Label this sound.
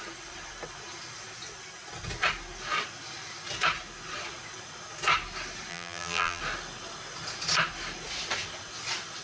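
knife chopping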